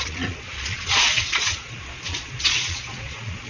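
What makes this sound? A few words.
water splash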